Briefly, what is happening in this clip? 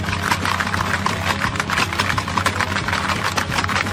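Rapid plastic clacking and rattling of a Hungry Hungry Hippos game as players slam the hippo levers, with kibble rattling on the plastic board.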